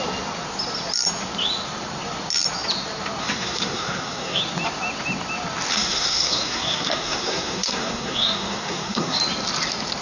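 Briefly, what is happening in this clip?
Small birds chirping and calling on and off, short high chirps and quick runs of notes, over a faint steady high tone. A few sharp clicks cut through.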